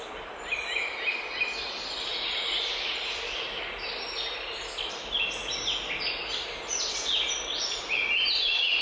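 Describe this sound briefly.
Songbirds singing: a dense run of quick, high chirps and trills from several birds at once, busier in stretches, over a faint steady background hiss.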